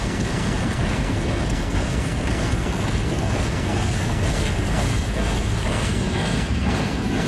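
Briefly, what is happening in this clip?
Freight cars rolling past on steel wheels.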